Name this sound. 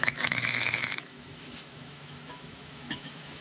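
welder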